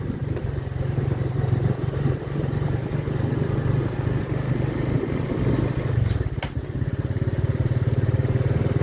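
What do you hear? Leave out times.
Engine of a small vehicle running steadily as it rides along a farm track, a low throbbing hum.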